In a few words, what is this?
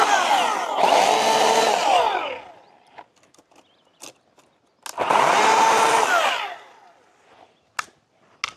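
chainsaw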